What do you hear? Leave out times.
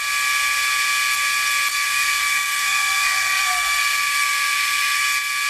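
A steady high-pitched machine whine over a loud hiss, holding one pitch and level throughout, with a few brief dips.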